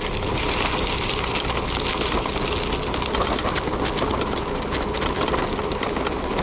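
A loaded touring bicycle being ridden: a steady rushing rumble of tyres and wind on the microphone, with many small clicks and rattles from the bike and its bags. The deep rumble drops away near the end.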